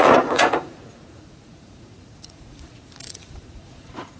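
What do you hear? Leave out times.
Socket ratchet clicking in short, irregular runs as it works the grease fitting on a mini excavator's track tensioner.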